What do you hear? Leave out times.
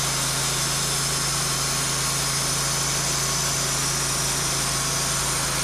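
Wood-Mizer LT40 portable band sawmill running steadily while sawing a cherry log.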